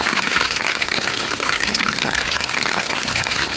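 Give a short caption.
Chicken drumsticks deep-frying in a wok of hot oil.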